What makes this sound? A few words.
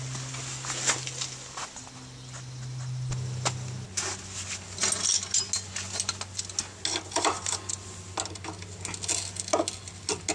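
ratchet wrench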